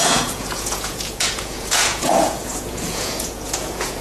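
Kitchen handling sounds: a knife and raw chicken being worked on a wooden cutting board and in a bowl. A loud knock right at the start, then a few lighter knocks and clinks over the next couple of seconds.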